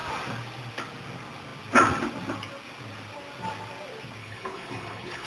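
Mostly near silence while a steel threaded rod and its nuts are handled in a bench vise: a few faint ticks and one sharper metallic click about one and a half seconds in.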